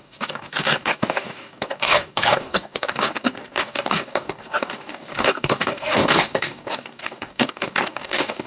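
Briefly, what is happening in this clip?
Cardboard box and plastic packaging being handled and pulled apart: crinkling, tearing and small knocks.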